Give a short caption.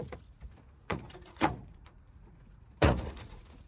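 Repeated heavy thuds of feet kicking and shoving against the inside of the locked, stuck steel tailgate of a 1957 Plymouth Sport Suburban station wagon, coming in irregular groups of blows.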